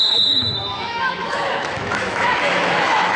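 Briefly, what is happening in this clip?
Basketball game in a gym: voices and court noise.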